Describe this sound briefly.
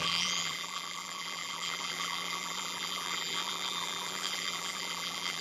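Okuma LB4000 CNC lathe running under power with a steady low hum.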